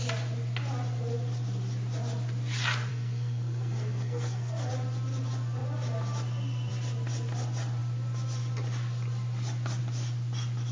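Graphite pencil scratching across paper in short, irregular sketching strokes, one louder stroke a little before three seconds in, over a steady low hum.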